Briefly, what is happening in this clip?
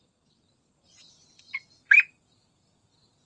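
Yellow-vented bulbul calling.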